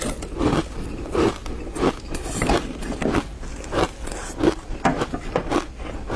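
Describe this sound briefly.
Close-miked crunching and biting of ice coated in matcha powder: a quick, irregular run of sharp crunches.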